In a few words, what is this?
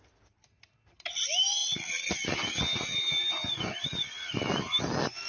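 angle grinder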